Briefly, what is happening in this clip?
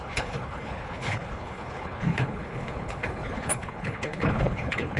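Freshly lit kindling crackling and popping inside a small steel camp wood stove (a Four Dog Three Dog DX), over a steady rushing background. Metal clicks and clunks from the stove door being shut and its spin draft damper being turned.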